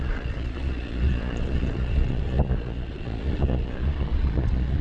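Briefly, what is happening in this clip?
Wind buffeting the microphone over the steady rumble of a downhill mountain bike rolling fast over a dirt trail, with scattered short clicks and knocks as the bike rattles over bumps.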